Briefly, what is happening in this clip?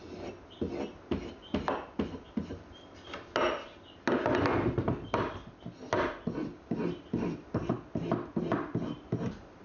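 Work Sharp Field Sharpener's leather strop stroked over a steel axe bit resting on a wooden board.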